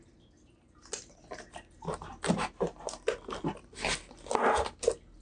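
Crinkling plastic bag and light clicks and knocks as a PC power supply in its plastic wrap is handled and set back into its box. It is quiet for about the first second, and the rustling is heaviest about two and a half seconds in and again near the end.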